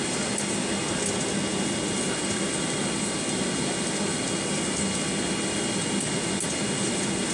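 Steady cabin noise inside a Boeing 737-900ER taxiing: its CFM56 engines at idle and the air-conditioning airflow make an even rush with a low steady hum, and a few faint ticks come through.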